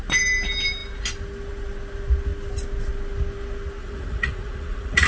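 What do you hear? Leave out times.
Metal clinking from roadside truck-tyre work.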